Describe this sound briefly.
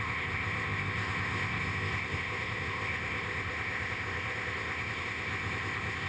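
Paramotor engine and propeller running at a steady, constant throttle in cruising flight, a loud even drone that does not change.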